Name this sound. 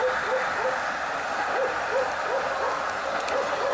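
dog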